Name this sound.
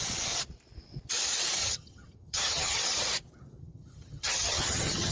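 aerosol spray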